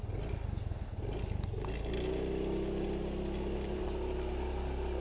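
Yamaha Mio i 125 scooter's single-cylinder engine pulling away: it rises in pitch about one and a half seconds in, then holds a steady note while riding.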